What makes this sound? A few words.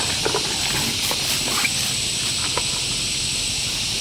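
insects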